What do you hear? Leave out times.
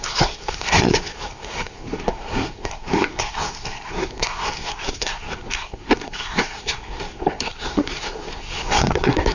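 Biting and chewing a sheet of frozen passion fruit foam ice: dense, rapid crunching and crackling.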